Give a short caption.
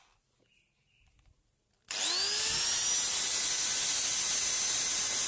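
Hand-held angle grinder with newly fitted carbon brushes, test-run.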